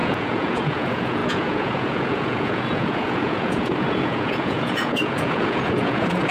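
Steady background rushing noise with scattered light clicks of metal puja vessels being handled, and a sharp metallic clink near the end as a brass or steel vessel is set down.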